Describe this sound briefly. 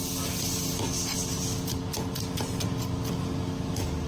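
Knife blade scraping the scales off a tilapia on a wooden chopping block: quick, repeated scrapes and clicks as the scales come off.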